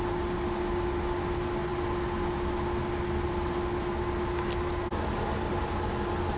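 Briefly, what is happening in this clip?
Steady mechanical hum of the indoor range's ventilation.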